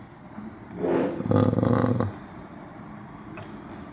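A man's wordless drawn-out vocal sound, breathy at its start and then voiced, lasting just over a second, about a second in.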